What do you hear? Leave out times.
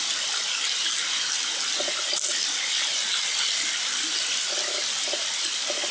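Shallow stream flowing and burbling steadily.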